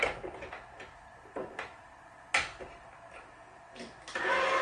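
Small clicks and taps as string and clamps are handled on a racquet stringing machine, with one sharp click about two and a half seconds in. Near the end a loud, steady whirr starts, the electric motor of a Wise 2086 tension head running.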